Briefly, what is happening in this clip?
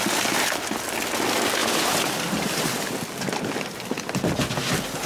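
Plastic bags and food packaging rustling and crinkling as hands dig through a dumpster of bagged groceries.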